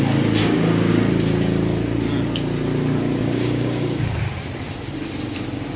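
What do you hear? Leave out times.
A motor vehicle's engine running steadily with a low hum.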